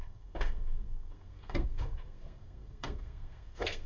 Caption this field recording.
de trap op, tussenverdieping en dan boven onder de kap, taking the little stairs to go up under the roof of the windmill